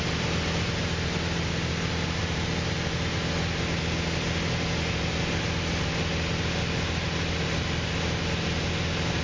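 Steady cabin drone of a Piper PA-28-161 Warrior's four-cylinder Lycoming engine and propeller in level cruise, a constant low hum with no change in pitch.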